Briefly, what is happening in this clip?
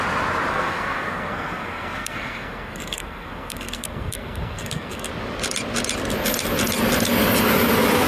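A DB InterCity train passes close by. Sharp ticks come as it approaches.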